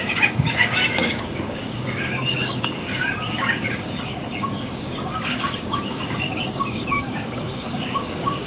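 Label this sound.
bird flock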